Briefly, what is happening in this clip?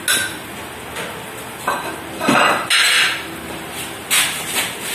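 Kitchenware clinking against a wok as bell pepper strips are added.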